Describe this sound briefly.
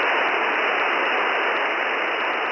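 Steady hiss of an SDR receiver in upper-sideband mode, its 100–2900 Hz filter open on an empty stretch of the QO-100 satellite transponder, with no signal in the passband.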